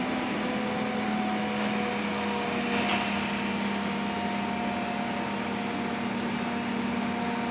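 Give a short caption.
Truck-mounted crane's engine running steadily at raised speed while the crane lifts a heavy trailer, a constant engine hum with a few steady tones.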